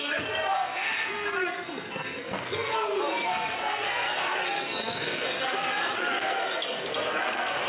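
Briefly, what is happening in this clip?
Live basketball game sound in a gym: a ball dribbled on a hardwood court, sneakers squeaking as players cut, and indistinct voices of players and spectators echoing in the hall.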